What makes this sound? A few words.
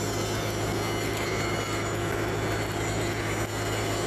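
machinery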